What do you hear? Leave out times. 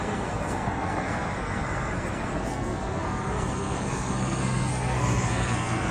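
Steady city traffic noise from the riverside roads.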